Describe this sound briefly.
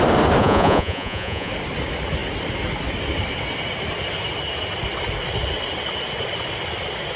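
Mountain stream water rushing over rocks, heard in several cuts.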